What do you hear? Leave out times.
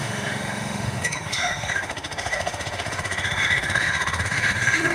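Small single-cylinder petrol engine of a walk-behind mini tractor running under load as it pulls a plough through soil, with a fast, even beat.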